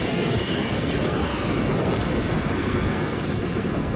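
Racing karts' small engines running at speed on the track, a steady drone.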